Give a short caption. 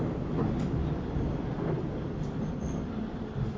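Kiha 20 diesel railcar heard from inside the car while running: a steady rumble.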